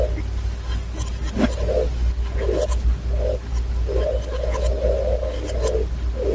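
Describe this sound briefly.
Electric fan running very quietly.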